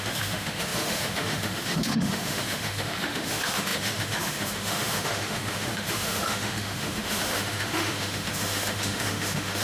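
Automatic round-bottle labeling machine running: a steady motor and conveyor hum with light clicking and clatter as the jars pass through. A louder thump about one and a half seconds in.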